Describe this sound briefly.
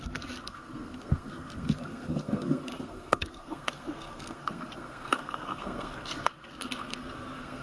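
Underwater sound in a swimming pool during underwater hockey play: a steady hum with many scattered sharp clicks and knocks, the sticks and puck striking the tiled bottom, and some bubbling.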